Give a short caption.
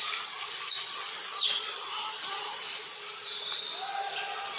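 Birds chirping faintly over a steady outdoor hiss.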